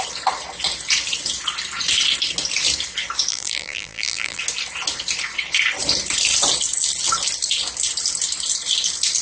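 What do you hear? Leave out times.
Kitchen faucet running into a sink while hands are rubbed and rinsed under the stream, the splashing changing as the hands move in and out of the water.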